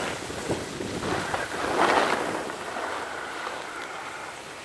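Skis sliding and scraping over packed snow in swelling swishes, loudest about two seconds in, with wind buffeting the microphone.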